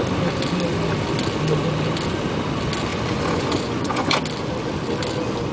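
Motorboat engine running steadily, mixed with wind and water noise, with one short sharp click about four seconds in.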